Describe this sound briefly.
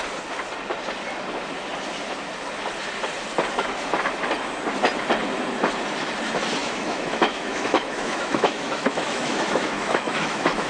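Steam-hauled passenger train running, heard from an open carriage window: wheels clicking over rail joints over a steady rushing noise.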